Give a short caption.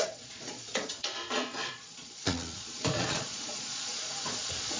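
Metal spatula scraping and knocking against a kadai while chhurpi (a curd cheese) is stir-fried.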